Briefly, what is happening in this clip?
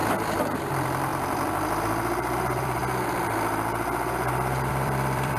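Engine of a car-crushing machine running and revving up and down over and over as its hydraulic arms are worked, with a few knocks.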